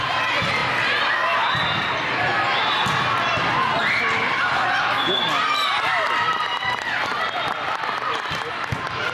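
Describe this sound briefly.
Indoor volleyball play in a gymnasium: the ball being struck and hitting the floor at intervals, under the constant calling and chatter of many players and spectators, echoing in the hall.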